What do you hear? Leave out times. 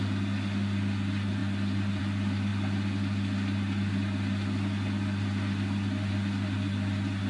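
Bosch WAY32742 front-loading washing machine spinning its drum at speed during a rinse spin, a steady, even motor hum and whirr with no change in pitch.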